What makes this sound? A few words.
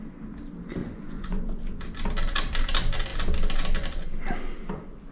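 bicycle chain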